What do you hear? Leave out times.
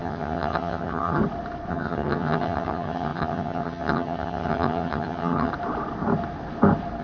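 Rushing airflow over a camera mounted on a hang glider in flight.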